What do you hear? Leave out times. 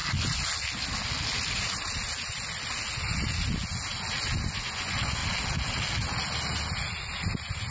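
Garden hose spray nozzle jetting water onto the smouldering embers of a burnt-out tree stump, a steady hiss of spray and steam as the hot charcoal is quenched.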